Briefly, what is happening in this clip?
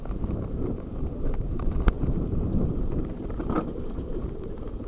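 Mountain bike rumbling and rattling over a rough dirt and rock trail, heard through a helmet-mounted camera, with wind buffeting the microphone. Scattered sharp clicks run through it.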